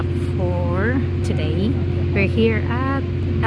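People's voices talking and chattering over a steady low mechanical hum.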